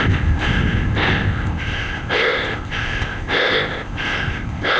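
A cyclist's hard, rhythmic breathing while climbing a steep hill, in and out about every half second, with the out-breaths louder, over a low steady rumble.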